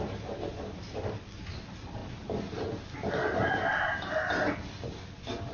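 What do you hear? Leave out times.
Okra stir-frying in a wok with a soft sizzle.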